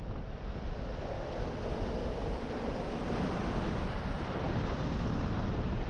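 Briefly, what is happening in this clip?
Wind buffeting the microphone of a camera riding on a moving bicycle, a steady loud rush heavy in the low end.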